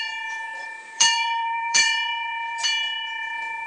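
Hanging temple bell struck by hand four times at uneven intervals of about a second. Each strike rings on into the next, and the ringing carries on after the last.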